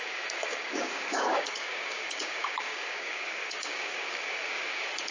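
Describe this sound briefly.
Scattered single clicks of a computer mouse and keyboard, a few at a time.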